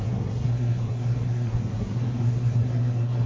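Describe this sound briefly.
Steady low hum of kitchen machinery.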